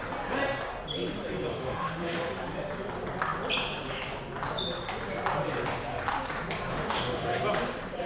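Table tennis balls clicking against bats and bouncing on tables, several rallies at once giving a rapid, irregular patter of sharp ticks, some with a brief high ring.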